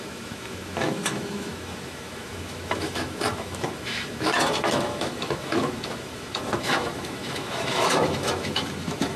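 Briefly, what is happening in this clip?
Window blinds rattling and clacking: irregular clicks and knocks scattered throughout, a few of them sharp and loud.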